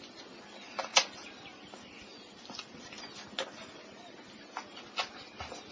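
Puppies suckling at their mother's teats: faint, short wet smacks and clicking sucks at irregular moments, the loudest a little over half a second in, over a steady hiss.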